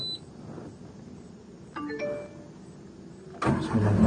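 Hydraulic excavator being started from the cab: a short high beep as the key comes on, a few short chime tones from the cab monitor about two seconds in, then the diesel engine starts a little after three and a half seconds and settles into a steady, loud low run, started to be warmed up.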